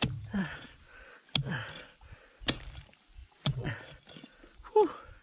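A metal digging tool striking hard, dry ground four times, about once a second, each blow followed by a grunt of effort from the digger, with a louder grunt near the end.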